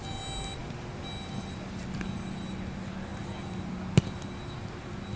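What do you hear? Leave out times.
Open-air training-ground ambience.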